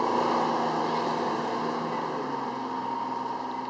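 Fire engine's diesel engine running close by: a steady drone with a low hum that eases off slightly over a few seconds.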